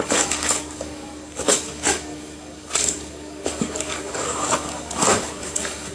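Cardboard shipping box being pulled open by hand: scattered crackles and rustles of the cardboard flaps, the loudest about four and a half seconds in.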